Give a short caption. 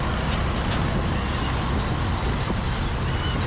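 Riding noise from a Suzuki GS150 SE motorcycle's single-cylinder four-stroke engine, heard from the rider's helmet at road speed, mixed with wind on the microphone.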